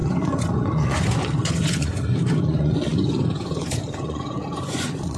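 A small boat engine running steadily at idle, under scattered light clicks and splashes as a handline is hauled in by hand with a fish at the surface.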